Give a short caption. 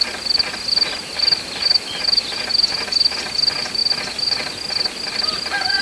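Crickets chirping steadily in a grassy meadow.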